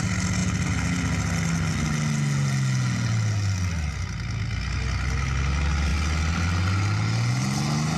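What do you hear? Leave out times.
Naturally aspirated super stock pulling tractor's engine, loud, with its engine speed sweeping slowly up and down.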